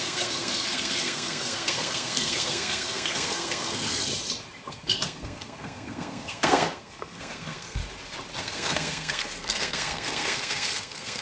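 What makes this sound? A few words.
faucet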